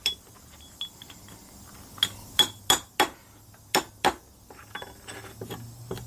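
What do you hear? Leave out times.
Chipping hammer striking the edge of a plasma-cut metal piece to knock off the dross: sharp metallic clinks in short bursts of two to four strikes, with pauses between bursts.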